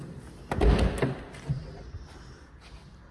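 1961 DKW F11's car door being opened: a loud clunk of the latch releasing about half a second in, followed by a few lighter clicks as the door swings open.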